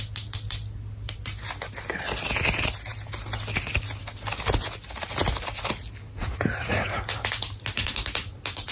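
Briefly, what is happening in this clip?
Rapid runs of sharp clicks and taps close to the microphone, as thin wooden sticks are clacked and tapped together by gloved hands, with brief pauses between runs.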